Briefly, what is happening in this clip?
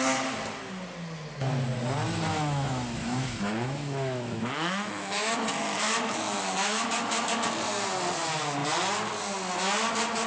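Tuned Japanese car engines revved hard again and again inside a concrete underpass, the pitch climbing and dropping with each blip, in a series of cars one after another.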